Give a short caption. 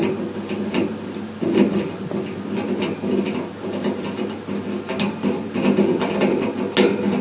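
A small pet parrot gnawing at a block on its perch with its beak: faint, irregular scratchy clicks and nibbling scrapes.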